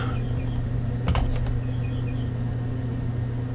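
A couple of faint computer mouse clicks about a second in, over a steady low electrical hum.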